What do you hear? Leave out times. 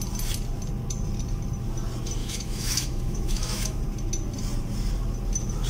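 A tissue rubbing and scraping over an aluminium lamp block to wipe off excess paste. Light clicks and clinks come as the metal part is handled and turned, over a steady low hum.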